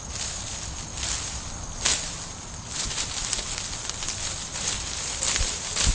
Rustling Bushes
Bushes, Rustling